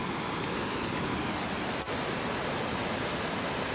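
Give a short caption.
Vettisfossen waterfall: a steady rush of falling water, even and unbroken.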